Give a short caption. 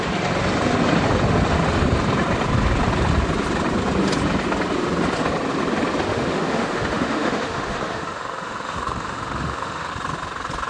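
Class 66 diesel locomotive running under power as it hauls a rake of coaches past, its engine mixed with wheel and rail noise.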